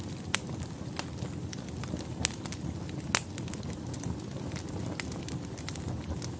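Wood fire burning faintly, with scattered sharp crackles and pops at irregular moments over a low rumble.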